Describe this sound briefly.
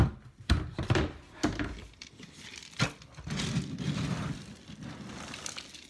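Household handling noises.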